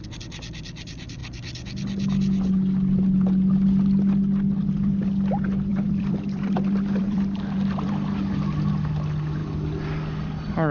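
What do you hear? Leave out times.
Light scraping of a small sharpener on a fishing hook point.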